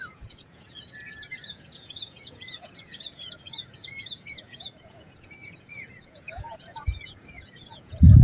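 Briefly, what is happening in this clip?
Small songbirds calling.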